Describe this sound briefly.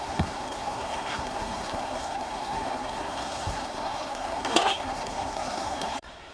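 Stingray frying in oil in a large wok: a steady sizzle with a couple of sharp clicks from the stirring spatula.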